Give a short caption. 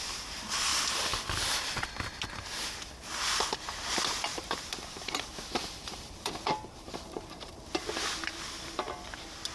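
Camp cooking gear and food packaging being handled: scattered clicks, knocks and crinkling.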